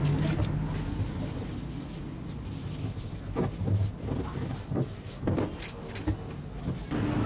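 Cloth rubbing over a polished steel axe head, a steady wiping sound. In the second half come a few sharp knocks and taps, the loudest about five and a half seconds in.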